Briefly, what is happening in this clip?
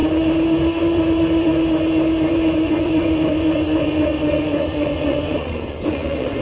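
Motor of a small ride-on vehicle running with a steady whine.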